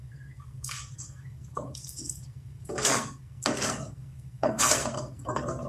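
A metal spoon stirring and scraping through Coca-Cola and Pepsi boiled down to a thick, sticky syrup in an aluminium pot, in a series of short sticky strokes that start about half a second in and are loudest in the second half.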